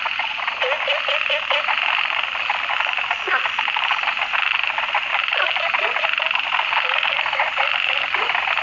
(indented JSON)
{
  "title": "江山樂活, 桃米里Nantou County - Ecological pool",
  "date": "2016-04-19 20:02:00",
  "description": "Ecological pool, Various types of frogs, Frogs chirping\nZoom H2n MS+XY",
  "latitude": "23.93",
  "longitude": "120.89",
  "altitude": "769",
  "timezone": "Asia/Taipei"
}